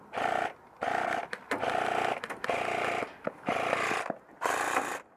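Airsoft electric rifle (AEG) firing on full auto in about eight short bursts in quick succession, each a fast motor-driven rattle under a second long.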